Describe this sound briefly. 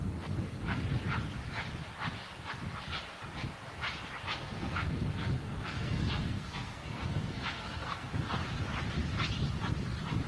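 Norfolk & Western J-class steam locomotive 611 and its passenger train rolling in over yard switches.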